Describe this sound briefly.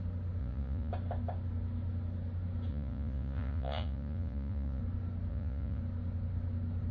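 Shipboard machinery running with a steady low hum while fish pumping resumes, broken by a few short knocks and clanks.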